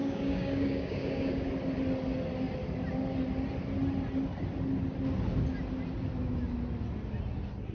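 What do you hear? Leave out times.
A motor-vehicle engine running nearby.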